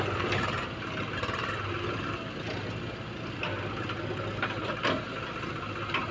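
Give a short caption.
JCB 3DX backhoe loader's diesel engine running steadily as the backhoe digs soil and swings to the trolley, with a few sharp knocks from the bucket and arm.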